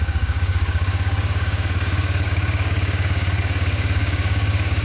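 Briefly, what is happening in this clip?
Single-cylinder four-stroke engine of a brand-new KXD 200 cc ATV being started for the first time.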